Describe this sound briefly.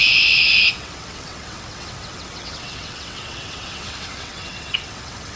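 Tree swallow twittering.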